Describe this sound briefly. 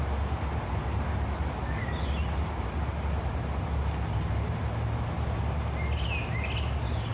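Scattered short bird chirps and calls, several quickly rising or falling in pitch, over a steady low rumble.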